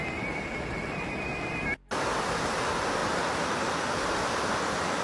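Steady rush of floodwater, cut off for an instant about two seconds in, then a louder, hissier rush of fast-flowing flash-flood water.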